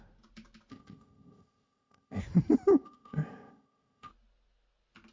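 Typing on a computer keyboard, quick light key clicks that stop for a few seconds and start again near the end. In the gap a short chuckle is the loudest sound.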